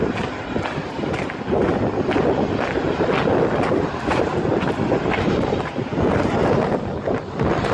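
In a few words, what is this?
footsteps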